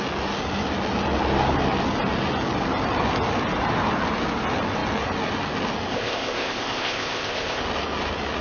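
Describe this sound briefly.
Hose-fed blowtorch burning steadily with a continuous rushing hiss, its flame playing on a rigid plastic cable duct to soften it for bending.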